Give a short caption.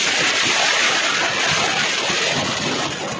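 Steady rush of wind and road noise on a moving motorcycle, with the wind hitting the microphone.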